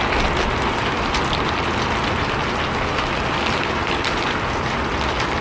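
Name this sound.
cotton swabs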